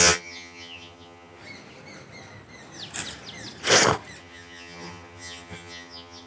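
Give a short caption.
Small birds chirping repeatedly in the background.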